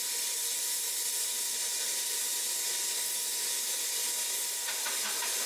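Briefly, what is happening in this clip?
Oxy-acetylene torch flame hissing steadily.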